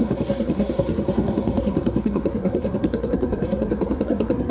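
An engine idling steadily with a rapid, even chug.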